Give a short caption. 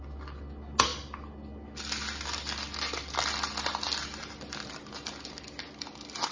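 A few sharp clicks.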